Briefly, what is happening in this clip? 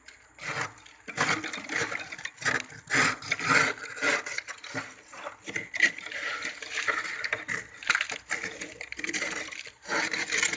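Scraper gouging thick frost and ice off the walls of a freezer compartment, in irregular rough strokes with a few short pauses.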